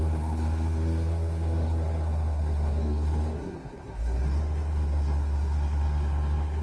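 Komatsu crawler bulldozer's diesel engine running steadily as the dozer pushes soil with its blade. The sound drops away briefly about three and a half seconds in, then picks up again.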